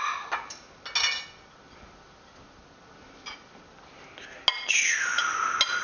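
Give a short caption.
Two ringing clinks of utensils against dishes.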